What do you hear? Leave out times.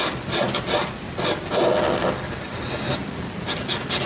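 Large paint marker scrubbed back and forth on paper to fill in solid black: an unpleasant scratchy rubbing of quick strokes, coming in bursts with short pauses.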